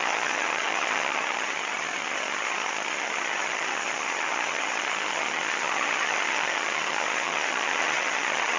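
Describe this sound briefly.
Rain pouring down steadily, a constant hiss of falling water.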